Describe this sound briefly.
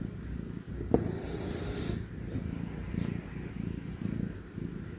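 Domestic cat purring faintly and steadily, very close to the microphone.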